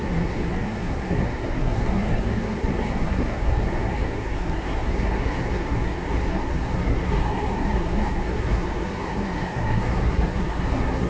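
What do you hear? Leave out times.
Running sound inside a Meitetsu 1200 series train car as it accelerates toward 120 km/h: a continuous rumble with steady motor tones.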